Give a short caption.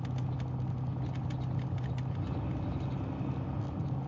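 Caterpillar C13 ACERT inline-six diesel of an MCI D4500CL coach, heard from inside the bus as it drives: a steady engine drone with scattered clicks and rattles.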